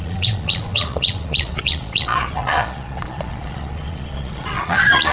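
A songbird calling: a quick run of about seven sharp, high notes, each sliding downward, about three a second. A second run starts near the end.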